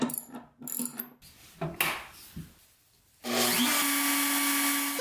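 A few short scraping, rubbing sounds as the clamp bolts on the CNC bed are tightened with a hand tool. Then, about three seconds in, a Makita RT0701C compact router starts up: a whine that rises briefly and holds steady over a hiss, shifting to a higher tone about four and a half seconds in.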